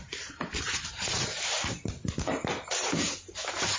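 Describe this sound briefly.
Irregular rustling and light clicks of plastic toys and bedding being handled close to the microphone.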